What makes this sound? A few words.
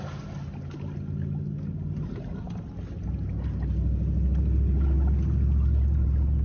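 kayak paddling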